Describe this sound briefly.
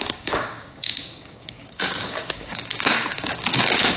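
Clear plastic shrink-wrap on a trading-card box being cut and torn off.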